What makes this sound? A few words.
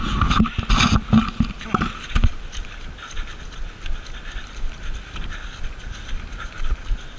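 footsteps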